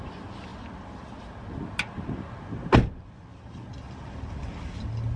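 A car door shuts with a loud thump about two and a half seconds in, a second after a lighter click, and the background noise drops once it closes.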